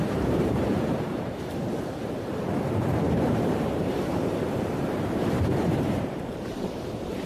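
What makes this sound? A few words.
ocean waves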